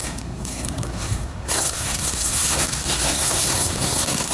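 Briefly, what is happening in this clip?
Plastic bag and foam packing sheet crinkling and rustling as a wrapped part is handled and unwrapped by hand.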